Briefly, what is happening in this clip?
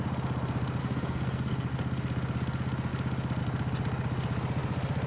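Yamaha 225DR three-wheeler's two-stroke single-cylinder engine, just pull-started cold on choke.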